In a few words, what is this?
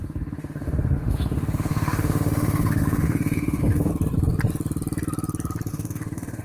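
motorcycle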